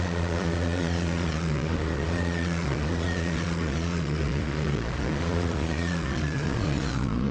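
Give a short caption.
KTM RC 390 single-cylinder engines fitted with Termignoni slip-on exhausts, running loud and steady at high revs on a race track.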